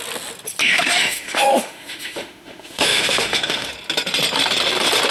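BMX bike hitting a metal skatepark rail with sharp metal clanks, then a rough scrape lasting a couple of seconds as the bike grinds along the rail.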